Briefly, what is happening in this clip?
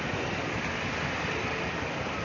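Slow, congested street traffic, mainly motorbike, scooter and car engines running at low speed close by.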